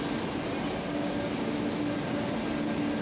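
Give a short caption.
Metro train standing at a station platform with its doors open, its steady running noise in the background.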